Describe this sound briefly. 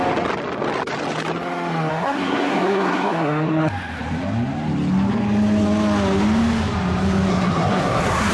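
Nissan S13 drift car's SR20 four-cylinder engine revving hard and falling back over and over through a drift run, with tyres squealing.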